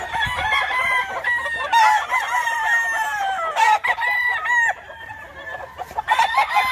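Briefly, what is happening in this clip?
Many gamefowl roosters crowing over one another, crow after crow overlapping without pause.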